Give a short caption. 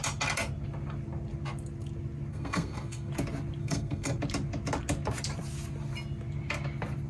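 Scattered light clicks, taps and rattles of wires and the sheet-metal chassis of an RV power converter being handled and worked into its cabinet opening, some in quick clusters, over a steady low hum.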